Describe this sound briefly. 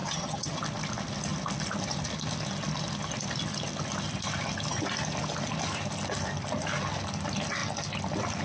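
Thick prawn and tomato curry simmering in a kadai, bubbling with small scattered pops and blips over a low steady hum.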